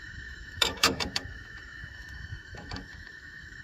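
A quick cluster of sharp clicks and knocks about a second in, and a fainter pair near three seconds: cooking utensils knocking against a board or pan. A steady high hiss runs underneath.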